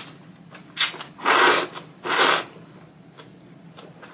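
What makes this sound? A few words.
noodle slurping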